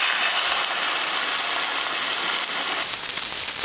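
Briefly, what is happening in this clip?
Vegetables sizzling steadily in a hot nonstick frying pan.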